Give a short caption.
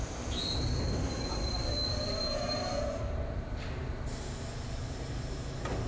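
A New York City subway train pulling into the station: a loud, steady rumble of steel wheels on the rails.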